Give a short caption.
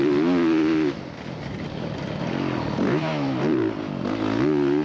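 Motocross bike engine heard up close from the rider's helmet camera during a lap of a dirt track.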